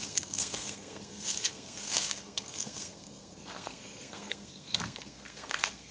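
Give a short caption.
Footsteps through long grass and onto a gritty concrete slab, an irregular scatter of scuffs and clicks.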